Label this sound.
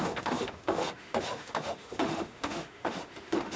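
hand plane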